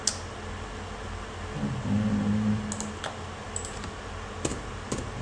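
About six sharp computer keyboard and mouse clicks, spread irregularly with two close pairs, over a steady background hiss.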